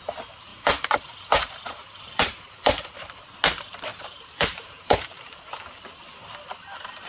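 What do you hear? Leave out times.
Bamboo being chopped and split with a blade.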